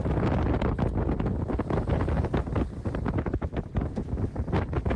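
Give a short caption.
Strong force-5 wind buffeting the microphone in irregular gusts aboard a heeling sailboat, with water rushing along the hull underneath.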